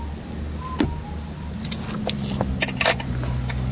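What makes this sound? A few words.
wrench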